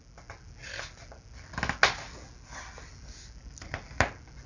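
Paper pages of a picture book being turned by hand: faint rustling with a couple of sharp paper flicks, about two seconds in and again near the end.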